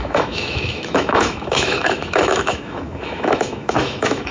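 Irregular light plastic clicks and knocks as hands fit and handle the pieces of a toy car racing track.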